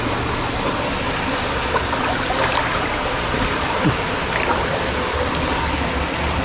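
Feet wading through shallow water over a steady rush of flowing water, with a few short splashes, the loudest about four seconds in.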